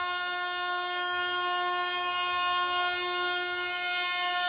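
Air horn of a TCDD E68000 electric locomotive sounding one long, steady single-note blast as the train pulls into the station.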